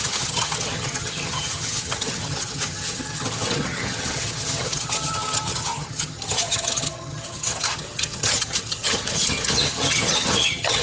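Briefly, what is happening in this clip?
Hands crumbling and rubbing dry cement lumps and powder against a wire-mesh sieve in a plastic basket: a continuous gritty crunching and sifting patter, dotted with sharp little crackles as the lumps break.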